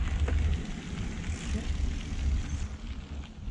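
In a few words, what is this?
bicycle tyres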